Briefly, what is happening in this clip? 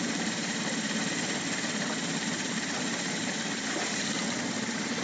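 A steady, even rumble like an idling engine, with a few faint clicks.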